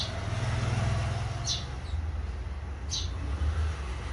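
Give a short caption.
House sparrows chirping.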